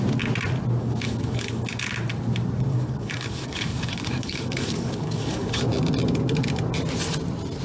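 Pliers and gloved hands working at a rubber air intake duct in a car's engine bay: irregular short scrapes, rubs and clicks of metal tool on rubber and plastic, over a steady low hum.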